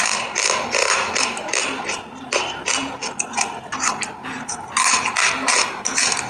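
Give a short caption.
Eating crunches.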